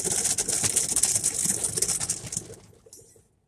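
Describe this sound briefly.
Automatic car wash heard from inside the car: water spray and spinning cloth brushes hitting the windows and body, a steady high hiss.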